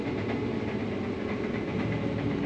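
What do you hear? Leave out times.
Combine harvester running steadily while cutting wheat.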